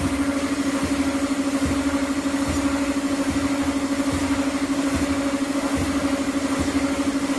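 Escalator step-cleaning machine running with a loud, steady hum that has a fast flutter in it, while the escalator steps pass beneath; soft low knocks come at uneven intervals.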